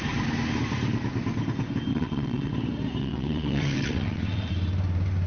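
A vehicle engine idling close by, a steady low hum with fine rapid pulsing that grows a little louder about three and a half seconds in.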